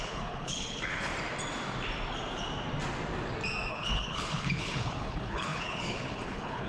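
Badminton rally: athletic shoes squeaking again and again on the court mats as players move and lunge, with sharp racket-on-shuttlecock hits and voices chattering across a busy hall.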